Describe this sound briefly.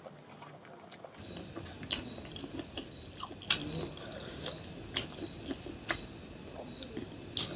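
Person eating rice by hand: chewing and mouth smacks with scattered sharp clicks, and fingers working the rice on the plate. Crickets chirp steadily in the background.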